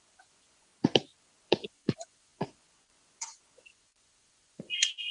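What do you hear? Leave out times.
Stylus clicking and tapping on a tablet screen while a curve is drawn: about a dozen soft, irregular clicks over near silence.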